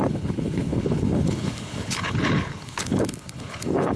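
Kick scooter wheels rolling over rough asphalt, a continuous gritty rumble, with a few sharp knocks, the loudest near the end.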